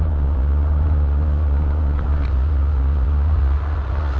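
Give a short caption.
Roadster driving on an open road: a steady low engine and road drone.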